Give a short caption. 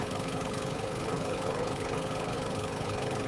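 Small Meccano-built model steam tractor running steadily under heavy load, a constant mechanical hum with a few steady tones.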